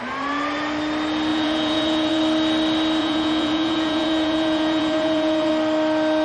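Table-mounted router switching on, its whine climbing as the motor spins up and levelling off within about a second and a half into a steady high whine. A 1/4-inch straight bit then cuts a groove in a small wooden panel pushed over it.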